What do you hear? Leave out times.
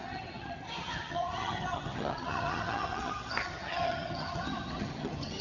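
Basketball game heard from the stands of a gymnasium: players and spectators calling out, with the ball bouncing on the hardwood floor.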